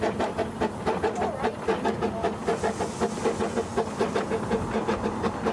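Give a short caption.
Narrow-gauge steam locomotive, the Garratt K1, running past hauling its coaches, with rapid exhaust beats and steam hiss.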